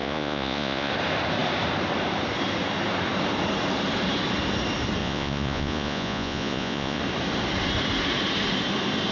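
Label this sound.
jet airliner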